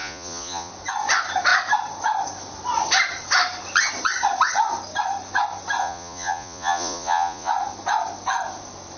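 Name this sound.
dog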